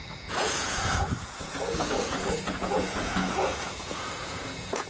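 A firework fuse catching and hissing as it burns down, spitting sparks, with a couple of sharp pops near the end.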